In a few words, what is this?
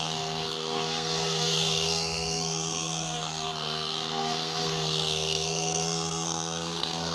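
motorcycle engine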